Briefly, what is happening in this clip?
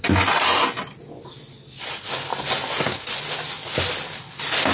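Handling of a plastic toner refill bottle on a wooden tabletop.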